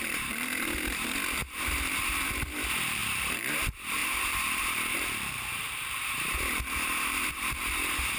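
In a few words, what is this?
dirt bike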